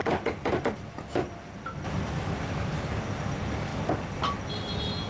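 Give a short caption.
Chinese cleaver chopping marinated meat on a thick round wooden chopping block: two quick runs of knocks and single chops between them, over a steady low hum.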